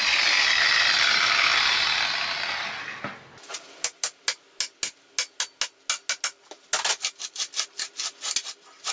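Angle grinder with a cut-off wheel, cutting through the cage of a roller bearing on a steel shaft, then winding down and fading out over about three seconds. From about three and a half seconds in comes a string of sharp metallic clicks, several a second, as the cut bearing's rollers and cage are worked loose by hand.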